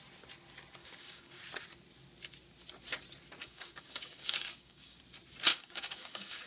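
Paper pages of a thick handmade journal being turned by hand: scattered papery rustles and crinkles, with one sharper flick about five and a half seconds in.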